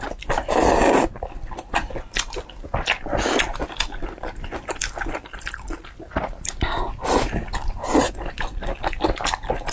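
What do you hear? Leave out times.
Close-miked eating: wet chewing and lip-smacking from two people, a dense run of small clicks and squelches.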